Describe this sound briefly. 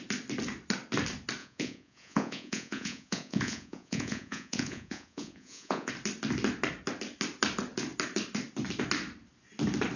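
Percussive dance footwork.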